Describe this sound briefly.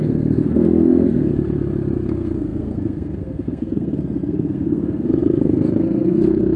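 Four-stroke enduro dirt bike engine being ridden, revs rising and falling continually as the throttle is worked, with occasional sharp clacks.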